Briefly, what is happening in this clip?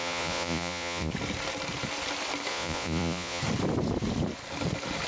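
Steady hiss of heavy rain falling.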